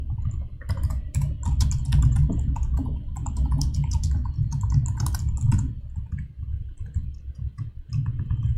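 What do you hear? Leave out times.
Typing on a computer keyboard: bursts of key clicks with short pauses between them, over a low rumble.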